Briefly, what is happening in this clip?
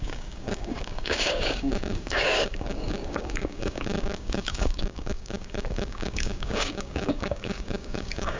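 Close-miked eating of soft durian flesh: biting and chewing with many small wet mouth clicks and smacks, and a few louder bites spread through.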